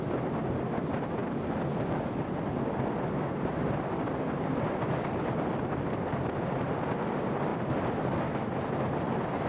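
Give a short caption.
Steady wind rush on the microphone of a motorcycle riding at road speed, with a faint engine hum underneath that comes and goes.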